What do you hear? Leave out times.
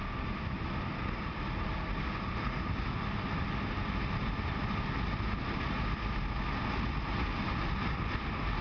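255-horsepower jet ski running at speed, its engine and water jet sounding steadily with water rushing past and wind buffeting the microphone.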